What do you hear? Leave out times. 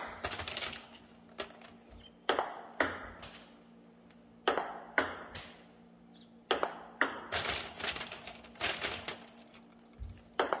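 Table tennis balls clicking off the table and a rubber-faced paddle during backhand push practice.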